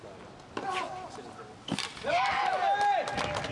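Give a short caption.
A tennis rally: a serve.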